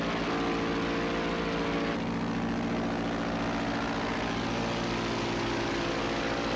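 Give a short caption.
Homemade light aircraft's piston engine running with its propeller turning.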